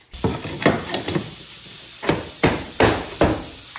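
A series of about eight sharp wooden knocks, unevenly spaced and loudest about three seconds in, as oak flooring boards are handled and fitted on the floor.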